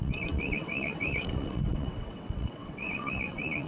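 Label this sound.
bird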